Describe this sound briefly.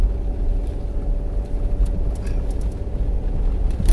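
A two-wheel-drive van on snow tyres driving up a snowy road: the engine runs steadily under a low road rumble.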